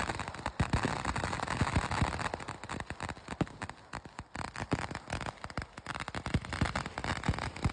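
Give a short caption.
Fireworks display: a dense, continuous crackling and popping of bursting shells and ground-fired effects.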